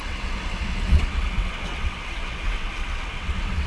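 Whitewater rapids rushing around an inflatable raft: a steady hiss of churning water, under a fluctuating low rumble of wind buffeting the microphone.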